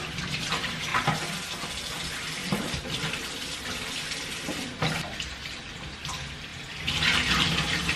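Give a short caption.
Kitchen tap running into a stainless steel sink while a soapy sponge and a dishcloth are squeezed and rinsed under it, the water splashing.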